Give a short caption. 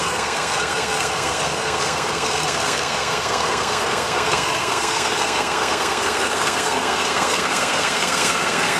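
Class 52 'Western' diesel-hydraulic locomotive's twin Maybach diesel engines working as it hauls a passenger train past and away, the engine note slowly rising and falling.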